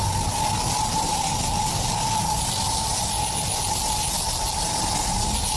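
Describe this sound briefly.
Aerosol air freshener can spraying in a long, steady hiss, over a faint steady hum.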